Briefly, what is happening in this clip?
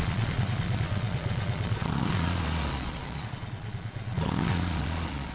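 Harley-Davidson Switchback FLD's air-cooled Twin Cam 103 V-twin being started.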